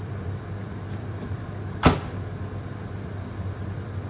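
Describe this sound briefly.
Kitchen sounds: a steady low hum, with a few sharp knocks and clatters of cookware and utensils being handled.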